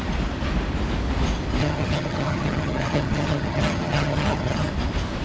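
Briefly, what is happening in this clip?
Indian Railways freight train of tank wagons running past at speed: a steady rumble with the wheels clattering over rail joints.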